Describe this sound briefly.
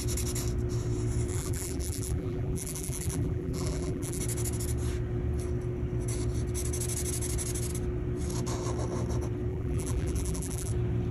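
Felt-tip Sharpie marker scribbling on paper in quick back-and-forth strokes, each stroke a short, soft scratch, with brief pauses between bursts of strokes. A steady low hum runs underneath.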